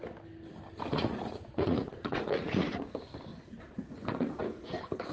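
A dog mouthing and pawing at a cardboard box on carpet: a series of knocks and scuffs as the box is bumped and shoved about, the sharpest about one and a half seconds in.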